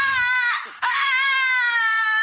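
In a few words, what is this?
dog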